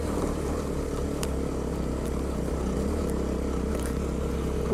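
Motorcycle engine running steadily while being ridden, recorded from a helmet camera, with a few faint ticks. A short voiced 'oh' comes right at the end.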